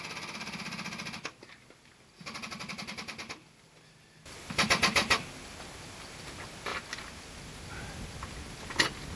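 Pneumatic impact wrench working the wheel nuts on a Caterpillar 637 scraper wheel, in three bursts. The third burst, about four seconds in, is the loudest, with rapid hammering. A fainter steady noise carries on after it.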